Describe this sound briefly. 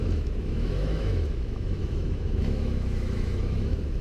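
Adventure motorcycle engine running while riding.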